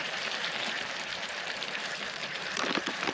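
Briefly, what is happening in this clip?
Pan of chopped vegetables and chicken mince sizzling over a small twig-burning stove, a steady hiss full of crackles and pops.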